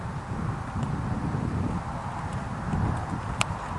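Wind rumbling on the microphone, then near the end a single sharp crack of a cricket bat hitting the ball.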